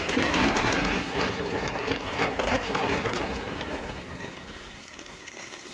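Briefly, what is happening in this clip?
Rain falling on a tent's fabric, heard from inside the tent.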